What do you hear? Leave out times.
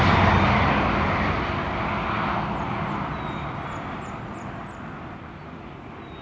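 Vehicles crossing the bridge.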